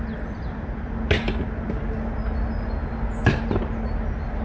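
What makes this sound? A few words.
firewood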